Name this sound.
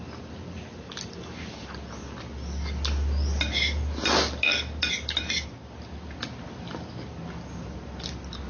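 cutlery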